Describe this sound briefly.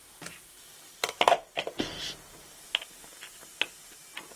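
A plastic food container and its lid being handled: scattered light clicks and taps.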